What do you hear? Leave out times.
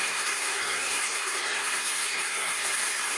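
Corded electric sander running steadily with a whine, its round pad rubbing the painted surface of a wooden door.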